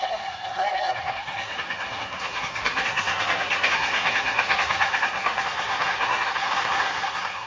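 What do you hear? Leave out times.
Steam locomotive of a 15-inch-gauge park railway.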